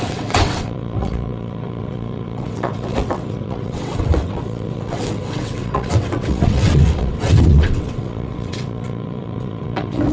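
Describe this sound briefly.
Scattered knocks and thuds over a steady low hum.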